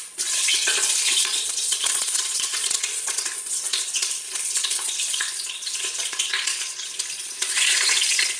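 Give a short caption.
Whole long green peppers frying in hot oil and butter ghee.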